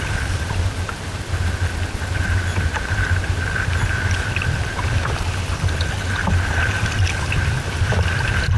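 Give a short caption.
Water lapping and slapping against a kayak's hull as it moves through choppy water, under a low, uneven rumble of wind on the microphone.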